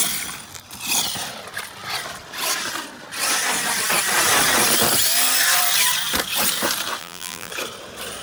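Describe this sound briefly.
Arrma Infraction RC car's brushless electric motor whining up and down as it is driven on loose dirt, with the tires spraying and crunching dirt and gravel and a few sharp knocks from the chassis hitting the ground.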